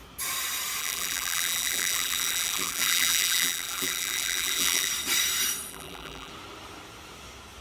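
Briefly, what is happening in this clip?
A South Western Railway Class 450 Desiro electric multiple unit runs past the platform.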